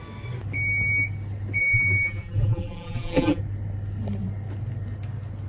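Coffee vending machine beeping twice, each beep about half a second long, over a low steady hum. There is a sharp click just after the start, and a knock about three seconds in as the paper cup is lifted out of the dispensing bay.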